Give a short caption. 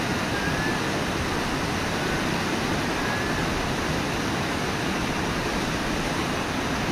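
Steady rush of Brooks Falls, river water pouring over the lip of the falls.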